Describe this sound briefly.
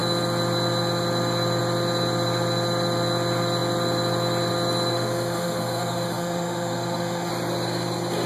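Bedini SSG pulse charger running, giving a steady electrical hum of several tones while it charges a Li-Ion laptop battery.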